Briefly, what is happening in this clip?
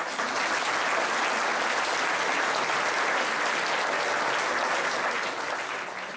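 Audience applauding.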